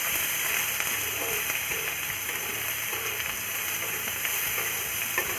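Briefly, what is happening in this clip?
Chopped onions sizzling as they fry in hot oil in a kadhai, stirred with a steel spatula that now and then scrapes and taps against the pan.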